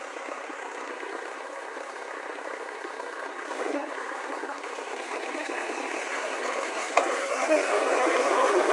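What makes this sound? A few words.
backhoe loader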